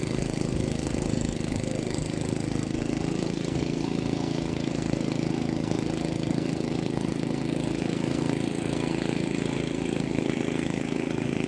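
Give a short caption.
Ariens Sno-Thro snowblower's 5-horsepower Tecumseh Snow King engine running steadily under load while its auger throws snow.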